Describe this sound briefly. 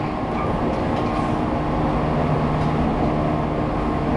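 JNR 183/189 series electric multiple unit running at speed, heard from the vestibule deck: a steady high-pitched traction motor whine over constant rolling noise.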